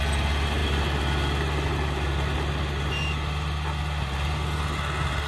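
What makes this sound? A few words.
diesel engine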